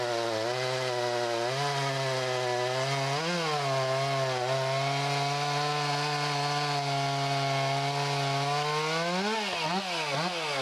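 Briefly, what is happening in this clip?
Stihl MS362 C two-stroke chainsaw with a modified muffler, cutting through a thick log at full throttle, its pitch held steady under load.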